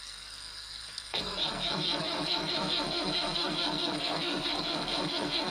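Massey Ferguson 50B loader-backhoe engine being started from cold, beginning suddenly about one and a half seconds in and going on in an even, fast beat of about eight strokes a second.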